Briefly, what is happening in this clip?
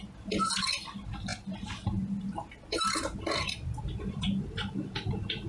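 Eating at a table: a spoon scraping and clinking on steel plates.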